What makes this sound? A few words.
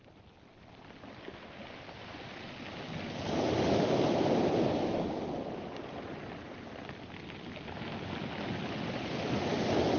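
ocean waves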